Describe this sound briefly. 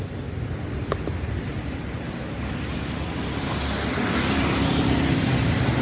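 Road traffic.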